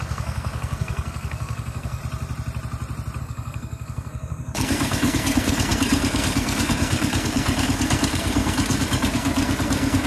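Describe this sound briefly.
Heavy diesel walk-behind tractor (Kentavr MB 1010DE-6, single-cylinder diesel) running steadily while towing a loaded trailer.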